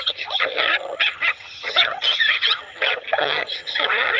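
A group of coyotes yipping, whining and howling over one another in a chorus, in many short yips and wavering calls that rise and fall in pitch.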